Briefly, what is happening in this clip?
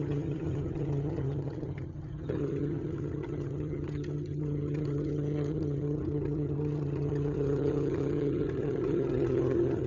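Honda TRX250EX quad's single-cylinder four-stroke engine running at a steady cruise.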